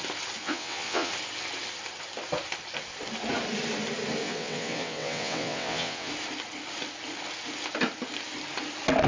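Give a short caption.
Food frying and sizzling steadily in a pan.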